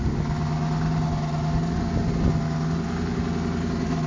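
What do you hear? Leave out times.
Lifted Jeep Cherokee's engine running steadily under load as it crawls up a rock ledge.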